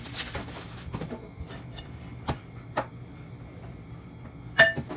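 Kitchen handling sounds: a few light knocks and clinks, the loudest a short ringing clink about four and a half seconds in, as cooked rice is scooped from a rice cooker's metal inner pot with a rice paddle and wrapped in plastic wrap.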